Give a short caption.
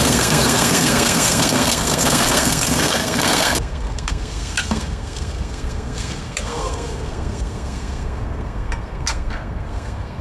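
Metal wire shopping cart rolling over street pavement: a dense, continuous rattle of its frame and casters.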